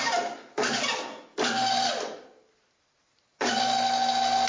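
Two-post vehicle lift's electric hydraulic pump motor switched on and off in short runs, lifting a roughly 3000 lb milling machine. Each run is a steady hum and whine that starts and stops abruptly, with about a second of silence before the last one.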